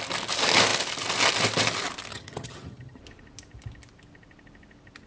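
Clear plastic bag crinkling as a small black plastic quadcopter frame is pulled out of it, dying away after about two and a half seconds. Then a few light, sharp plastic clicks as the bare frame is handled.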